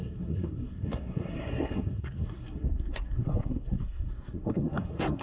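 Low rumble of wind buffeting an outdoor camera microphone, with a few sharp clicks and knocks as fishing tackle is handled.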